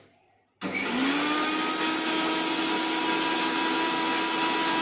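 Electric mixer grinder switched on about half a second in, grinding fresh betel leaves with cream, sugar and rose water into a paste. Its motor whine rises quickly, then holds steady under loud grinding noise. A short knock comes just before it starts.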